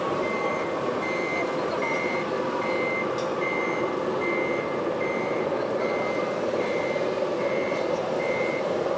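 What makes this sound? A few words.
reversing beeper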